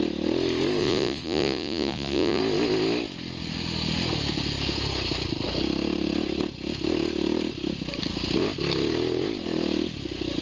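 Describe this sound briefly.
TM 300 EN Fi enduro motorcycle engine running under load on a trail, its pitch rising and falling with the throttle the whole time, with frequent knocks and clatter from the bike over rough ground.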